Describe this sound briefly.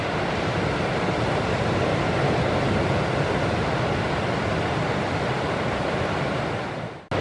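Steady noise of breaking ocean surf mixed with wind on the microphone.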